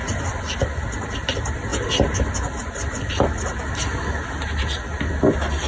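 Watercolor crayon scratching faintly across textured watercolor paper in short strokes, with a couple of light taps of the crayon near the middle.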